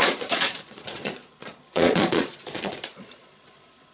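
Cardboard box being turned over and shaken, with paper envelopes rustling and sliding out onto a wooden table, a dense clatter of crinkles and taps. A louder rush of the same clatter comes about two seconds in as the letters tumble out.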